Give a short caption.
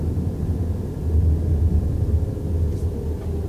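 Cabin noise inside a 2024 Lexus RX350h hybrid SUV moving slowly: a steady low rumble of tyres and drivetrain with a faint steady hum.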